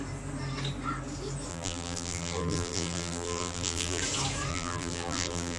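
A pot of chicken soup boiling on a gas stove: a steady bubbling hiss, with a low steady hum underneath.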